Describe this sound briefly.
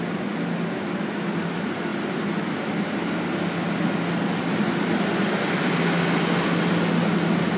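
A diesel-hauled passenger train rolling past close by: a steady rumble of wheels on rail under the low, even hum of the locomotive.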